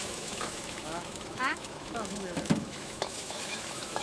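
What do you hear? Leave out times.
Fried rice with egg sizzling hard in a hot wok, a steady hiss, while a metal ladle stirs and scrapes it with repeated sharp clinks against the wok.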